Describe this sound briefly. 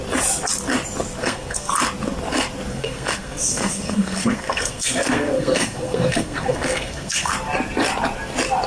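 A person chewing and biting crunchy raw vegetables: soft, irregular crunches and mouth clicks.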